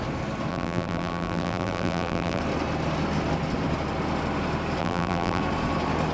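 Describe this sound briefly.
International 3588 tractor's turbocharged six-cylinder diesel engine running steadily, with a steady whine above the engine note.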